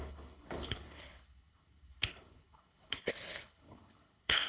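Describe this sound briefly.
Eating mouth sounds.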